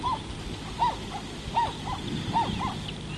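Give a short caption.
Egyptian geese giving short calls.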